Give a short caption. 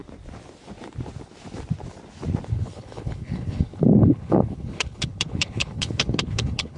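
A horse's hoofbeats and tack as it is ridden across grass.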